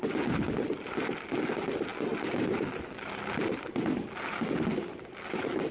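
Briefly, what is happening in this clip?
Fireworks display: aerial shells bursting, with a dense, nearly unbroken run of rapid crackling pops and louder bangs among them.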